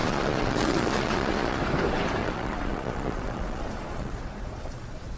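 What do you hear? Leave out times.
Thunder from a close lightning strike.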